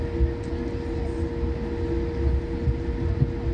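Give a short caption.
Jet airliner cabin noise while taxiing, heard from inside the cabin: a steady engine hum with a few held tones over a low rumble.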